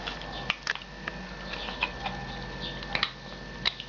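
Scattered light clicks and taps of plastic parts as a Moser 1871 ChromStyle hair clipper's opened housing is handled and its motor and battery assembly is worked out by hand.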